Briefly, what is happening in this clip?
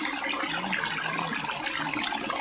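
Small rocky stream trickling and flowing steadily.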